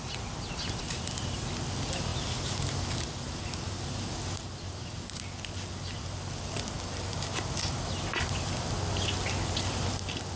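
Wood fire crackling, with scattered sharp pops and one louder crack about eight seconds in.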